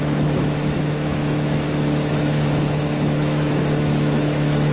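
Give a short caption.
Outboard motor running steadily at trolling speed, a constant low engine note with water rushing past the hull.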